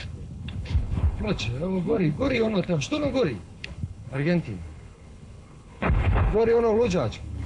Dubrovnik, October 1991, bombardment of town - Porporela, Radio Dubrovnik stuff surprised by shelling
recorded by the stuff of Radio Dubrovnik ( named in war days "Submarine by the course of 105 MGH"); one of the first shellings of the town core: explosions, counting hits, running away, the siren
Dubrovnik, Croatia, 5 October 1991